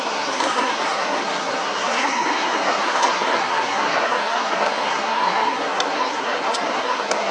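Steady rushing of diesel fuel pumping through a truck-stop nozzle into a semi truck's fuel tank, with a faint whine and a few light clicks in the second half.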